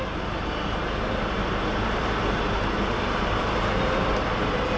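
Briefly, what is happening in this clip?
Commuter train running along a station platform, heard from inside the carriage: a steady, even running noise of wheels and motors.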